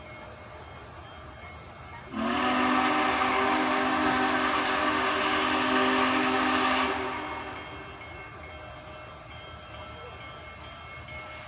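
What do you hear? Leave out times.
Union Pacific Big Boy No. 4014's steam whistle sounded for departure.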